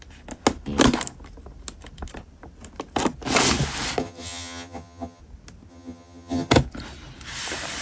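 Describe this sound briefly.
Small cardboard box handled on a table while its sealing sticker is picked and cut at with scissors: scattered sharp clicks and taps, with a couple of short scraping rustles.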